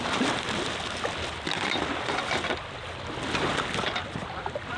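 Rustling and handling noise from a nylon carry bag and plastic packaging being moved and searched through, in a string of short bursts, the loudest about two seconds in and another near the end.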